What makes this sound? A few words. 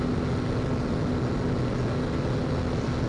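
motorcycle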